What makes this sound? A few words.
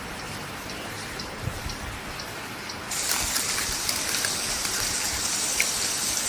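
rain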